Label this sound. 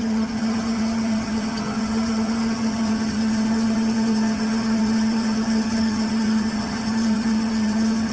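machinery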